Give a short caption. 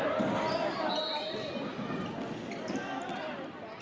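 Basketball game in a gym: many indistinct voices of players and spectators calling out, over a basketball bouncing on the hardwood court, with the echo of the hall.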